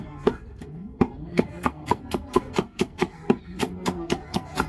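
Large knife striking a big fish on a wooden stump chopping block in quick, regular strokes, about four a second, each a sharp knock on the wood.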